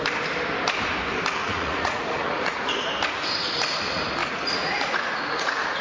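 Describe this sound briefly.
Basketball game in a hall: the ball bouncing on the court floor in repeated sharp knocks, short high squeaks of sneakers, and players and spectators calling out under the hall's echo.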